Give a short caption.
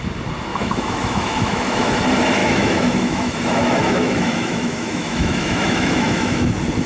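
Regional Express train of double-deck coaches, pushed by a class 112 electric locomotive, running in past the platform: the wheels clatter over the rail joints, with a steady low hum beneath.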